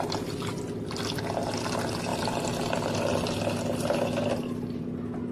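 Water pouring and splashing into a steel pot of chopped vegetables, tapering off about three-quarters of the way in, over a faint steady hum.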